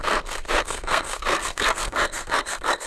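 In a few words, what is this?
cutting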